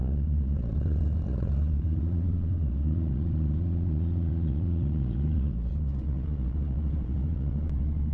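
Harley-Davidson Road King's V-twin engine running under way; the engine note rises a little under three seconds in, holds steady for a couple of seconds, then drops back about six seconds in.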